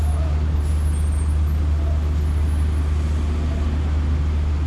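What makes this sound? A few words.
bus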